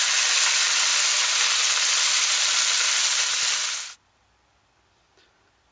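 Marinated chicken skewers sizzling in oil in a frying pan, a steady sizzle that stops abruptly about three and a half seconds in.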